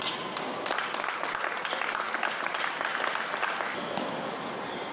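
Scattered hand-clapping from a small group of spectators, a few seconds of uneven claps that start about a second in and stop near four seconds.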